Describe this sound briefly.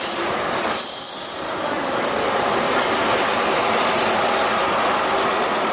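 LNER High Speed Train pulling out.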